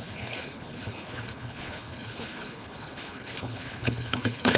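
Crickets chirping, two or three short chirps a second, over a steady high-pitched insect trill. A few sharp knocks near the end.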